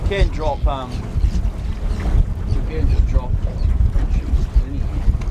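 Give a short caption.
Wind buffeting the microphone on an open fishing boat at sea.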